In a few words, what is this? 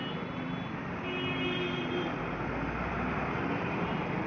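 road traffic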